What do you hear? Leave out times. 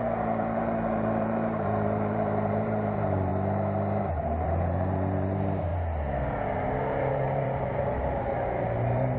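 Lada Niva engines pulling up muddy slopes, the engine note rising and falling with the throttle and changing between shots.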